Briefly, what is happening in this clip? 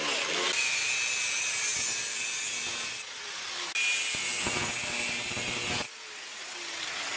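Electric angle grinder with a sanding disc grinding down a piece of reddish hardwood for a machete handle. The whine sags and recovers in pitch as the work is pressed into the disc.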